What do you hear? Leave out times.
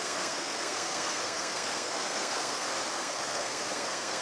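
Water falling steadily into a pond from a small cascade beside a water wheel, a constant rushing splash.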